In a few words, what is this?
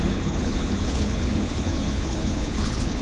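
electric train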